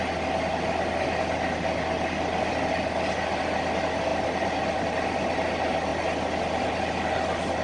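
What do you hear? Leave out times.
Ikarus 260 city bus's diesel engine idling steadily, heard from inside the passenger cabin.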